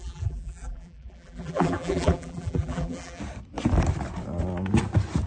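Cardboard boxes being handled and shifted: irregular scraping and rustling with light knocks, starting about one and a half seconds in.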